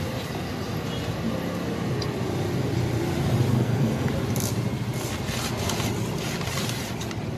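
Steady low rumble of street traffic that swells as a vehicle passes about halfway through. Then a few short clicks and scrapes come from metal tongs and a paper kebab sleeve being handled.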